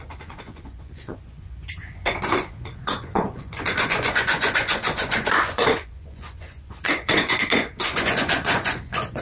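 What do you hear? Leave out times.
Steel door brackets and carriage bolts being handled and fastened: a few light metal clinks.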